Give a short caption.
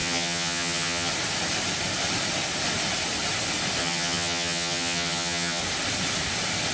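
A waterfall about 20 m high pouring into a rock plunge pool: a loud, steady rush of falling water that never changes.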